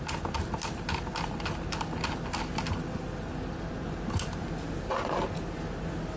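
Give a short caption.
Light, irregular clicks and ticks of a small screwdriver and fingers working on the plastic case of an RC radio transmitter, fastening its battery cover.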